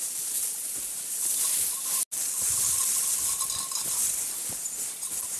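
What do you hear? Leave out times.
Rustling and footfalls of a hiker pushing through dense Japanese stone pine scrub over a steady high hiss.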